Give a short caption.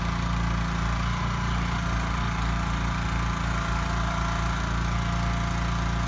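Engine of a Kellfri ATV backhoe running steadily, powering the hydraulic digging arm as it scoops soil out of a pit.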